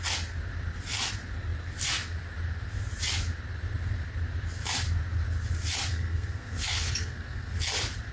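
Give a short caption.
Blue jelly sponge being ripped apart by hand into small chunks.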